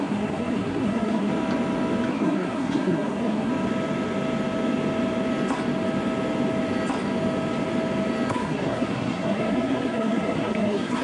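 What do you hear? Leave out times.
Forging press running with a steady, loud machine hum and whine.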